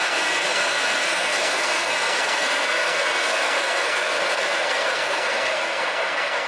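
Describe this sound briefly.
Tank wagons of a freight train rolling past on the rails: a steady rolling noise of wheels on track.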